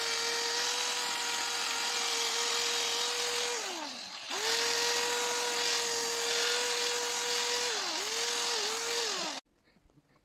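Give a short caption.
Cordless drill spinning an abrasive disc against birch wood: a steady motor whine over the hiss of sanding.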